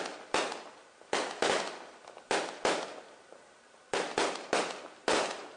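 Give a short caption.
Aerial fireworks bursting overhead.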